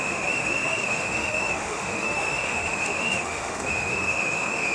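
A loud, high whistle-like tone held in long, slightly wavering notes with short breaks, over the steady noise of a crowd.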